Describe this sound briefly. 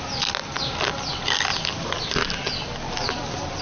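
Chickens clucking.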